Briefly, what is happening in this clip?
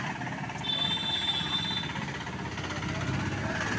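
Street traffic noise: vehicle engines running steadily.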